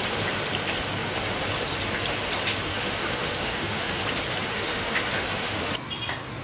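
Guava jam mixture boiling hard in a stainless steel pot: a dense, steady crackle of bursting bubbles. It cuts off abruptly about five and a half seconds in, giving way to a quieter hiss.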